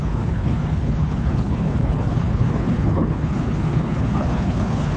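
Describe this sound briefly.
Steady low drone of the car ferry Katsuragi's engines under way, mixed with wind rushing across the microphone.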